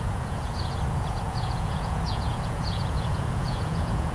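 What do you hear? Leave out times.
Outdoor ambience: small birds chirping repeatedly in short high notes over a steady low rumble.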